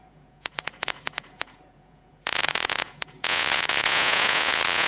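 Nerve impulses from a single head direction cell in a rat's brain, played through loudspeakers as clicks. A few scattered clicks give way to a short dense burst about two and a half seconds in, then a fast continuous crackle from about three and a half seconds on. The cell is firing hard while the rat faces its preferred direction.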